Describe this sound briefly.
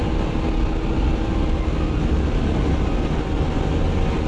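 Motorcycle running steadily at highway speed, its engine note under a heavy low rumble of wind on the helmet microphone.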